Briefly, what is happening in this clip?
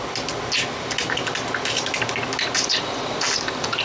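Budgerigar making rapid, irregular clicks and pops with a few brief chirps: beatbox-like chatter the bird has picked up from human beatboxers.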